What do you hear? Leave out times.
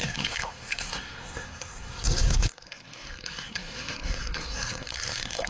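Shallow creek water trickling and running steadily.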